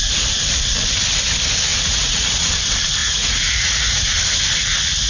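Steady high-pitched buzzing of an insect chorus, with rustling from the handling of a cloth hand net as a caught cicada is taken out of it; the rustling stops near the end.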